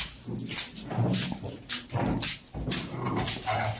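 A woman's animal-like vocal cries, short and low-pitched, among irregular sharp knocks, during a deliverance. The people present take her state for a spirit wanting to come out.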